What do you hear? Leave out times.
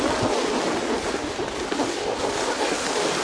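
Skis sliding and scraping over packed snow while wind rushes across the helmet-camera microphone.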